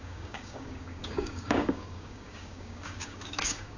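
Close-up eating and drinking sounds: swallows from a glass of drink, then chewing and short wet mouth noises, a few separate ones, the strongest about one and a half seconds in. A steady low hum runs underneath.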